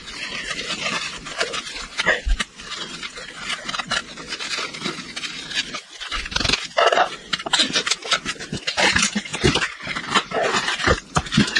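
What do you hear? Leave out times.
Scattered clicks, knocks and scraping from tools and metal motorcycle parts being handled, with a rag rubbing over a removed cover.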